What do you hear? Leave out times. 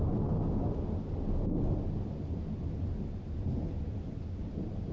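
A thunderclap.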